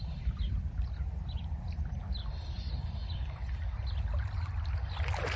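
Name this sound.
fish splash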